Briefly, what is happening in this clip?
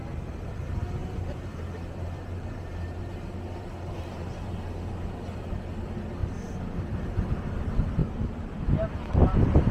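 Steady low drone of a Ram 2500 pickup's Cummins diesel and its tyres driving up a mountain road, heard through an open window.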